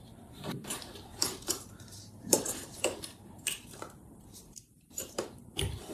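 Cardboard packaging being handled: box flaps and a cardboard insert lifted and slid out, with scattered light taps and scrapes.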